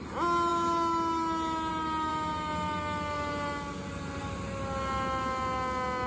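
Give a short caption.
Road traffic passing.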